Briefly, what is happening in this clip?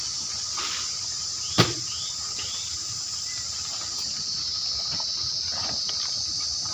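A steady high-pitched insect chorus.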